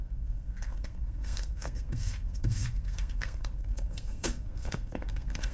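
Paper and plastic crinkling and rustling as hands handle sticker sheets and a diary page, with scattered light taps and one sharp click about four seconds in.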